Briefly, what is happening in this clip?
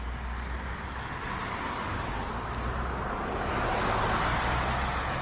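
A car passing on the road.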